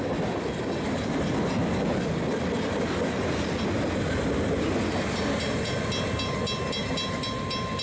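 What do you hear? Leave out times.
Freight cars rolling past close by, a steady noise of wheels on rail.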